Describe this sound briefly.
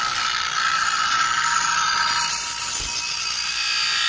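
Electric motor spinning a thin abrasive disc, grinding the teeth of a steel handsaw.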